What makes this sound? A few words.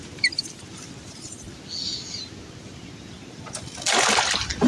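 fish spear splash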